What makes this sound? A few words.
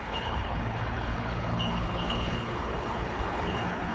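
road traffic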